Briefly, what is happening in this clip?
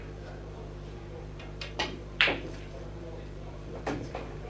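Pool shot.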